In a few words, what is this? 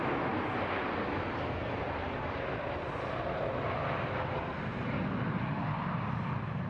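jet airliner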